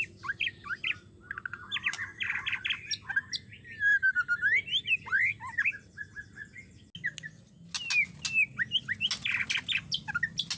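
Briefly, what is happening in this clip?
Female white-rumped shama singing.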